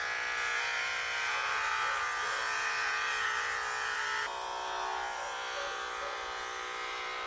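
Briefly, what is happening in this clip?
Electric pet hair clippers running with a steady hum as they shave the fur away around a dog's hot spot. The hum breaks off and restarts abruptly a few times.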